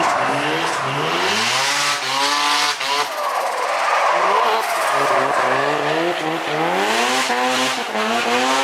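Mazda RX-7 FD's twin-rotor rotary engine revving up and down again and again as the car drifts, with the tyres squealing throughout.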